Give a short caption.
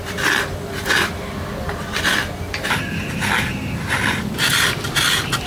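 Half a coconut being scraped against the serrated scraper of a bonti blade.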